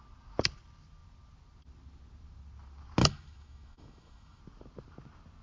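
Two sharp impacts about two and a half seconds apart: atlatl darts striking. A few faint crunches of footsteps in snow follow near the end.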